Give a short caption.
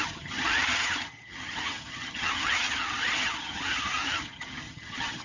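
Kyosho Mini-Z MA-020 AWD RC car's small electric motor whining as it is driven in short throttle bursts, its pitch rising and falling, with brief stops between bursts. Heard up close from the camera mounted on the car.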